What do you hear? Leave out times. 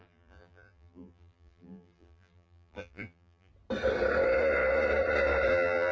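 A woman burping.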